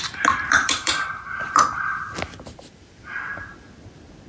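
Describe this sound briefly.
A Shih Tzu puppy scratching and digging at a fleece blanket with its paws and nose: repeated bursts of scratchy rustling with sharp clicks.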